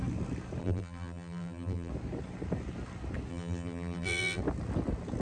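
A vehicle horn gives one short toot about four seconds in, over the steady low hum of a running engine.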